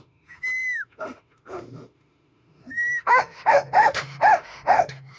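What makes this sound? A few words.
dog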